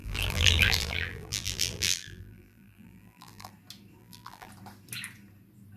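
Red-crowned kakariki parakeets: a loud flutter and scuffle lasting about two seconds as one bird leaves the plate, then several short chirps.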